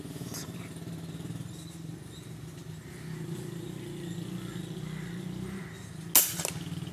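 A single shot from a .22 SPA P10 PCP air rifle about six seconds in: one sharp crack. A steady low engine-like drone runs underneath.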